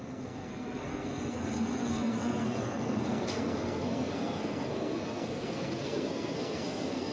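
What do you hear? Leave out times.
State Railway of Thailand passenger train rolling past the platform.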